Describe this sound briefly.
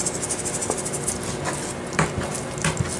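Salt sprinkled by hand onto raw sockeye salmon pieces on a wooden cutting board: a faint, rapid patter of falling grains.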